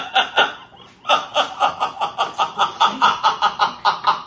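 A woman laughing hard in a fast run of short bursts, about five a second. The laugh breaks off briefly about half a second in, then starts again and carries on.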